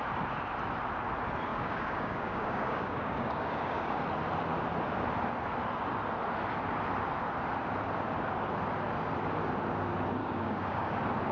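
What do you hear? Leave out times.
Steady jet engine noise from airliners, with faint low engine tones coming and going.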